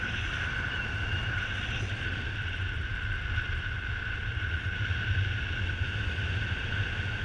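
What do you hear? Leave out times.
Rush of airflow over the camera microphone in paraglider flight: a steady low rumble with a constant high whistling tone above it.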